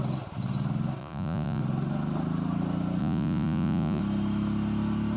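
Royal Enfield Bullet 350's single-cylinder engine revving hard during a rear-tyre burnout. The engine dips briefly twice in the first second and a half, then its pitch climbs and holds high.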